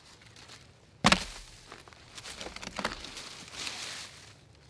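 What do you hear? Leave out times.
Dry fallen leaves rustling and crunching as they are scuffed aside by feet and scraped up and tossed by hand, clearing the forest floor down to bare earth.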